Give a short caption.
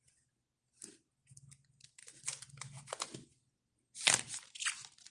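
Plastic protective film being peeled off a new smartphone's screen.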